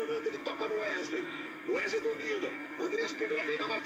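Portuguese football match commentary from the TV broadcast playing in the background: a commentator talking continuously in a fairly high-pitched voice.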